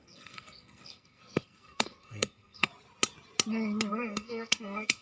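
A large chopping knife striking hard kabok (wild almond) nuts to split their woody shells: about ten sharp knocks, a little over two a second, starting about one and a half seconds in.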